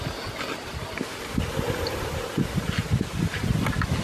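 Wind buffeting the microphone in irregular gusts, with a brief faint click near the end.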